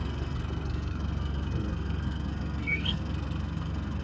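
Vehicle engine idling with a steady low hum. A short, high rising chirp sounds about three seconds in.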